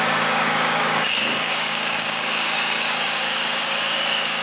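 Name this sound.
generator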